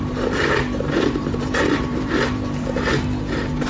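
Close-up chewing of a mouthful of frozen shaved ice: a run of crisp crunches at a steady pace, a bit more than one a second.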